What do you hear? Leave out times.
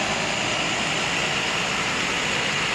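Diesel engine of a JCB 3DX backhoe loader running as it works soil.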